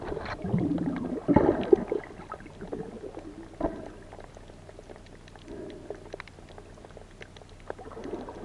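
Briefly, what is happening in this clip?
Muffled underwater sound from a camera held under shallow water.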